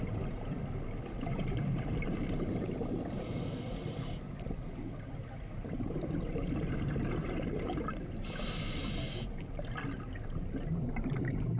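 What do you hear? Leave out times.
Scuba diver breathing through a regulator underwater.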